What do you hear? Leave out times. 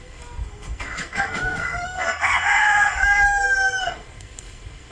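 Rooster crowing.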